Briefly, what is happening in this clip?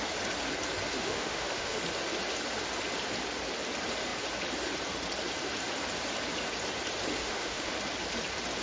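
Water spilling and splashing steadily from the scoops of a wooden water-scooping wheel, a continuous rushing patter.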